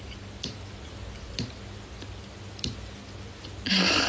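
Three faint, sharp clicks about a second apart over a steady low hum.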